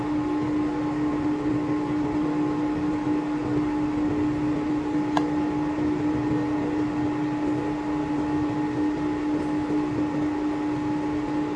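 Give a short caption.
Steady electric machine hum with one strong constant mid-pitched tone and fainter higher tones.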